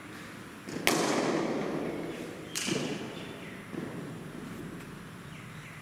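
Cricket ball struck by a bat with a sharp crack about half a second in, the sound ringing on for a second or so. Two further thuds follow as the ball comes to rest.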